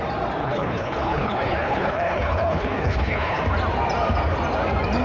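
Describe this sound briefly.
Basketball dribbled on a hardwood court over the continuous chatter of a spectator crowd in a large hall.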